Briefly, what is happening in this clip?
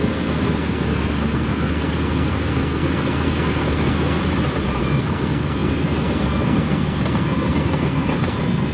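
Heavy diesel earthmoving machinery running steadily under load.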